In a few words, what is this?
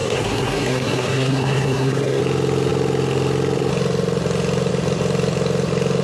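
truck engine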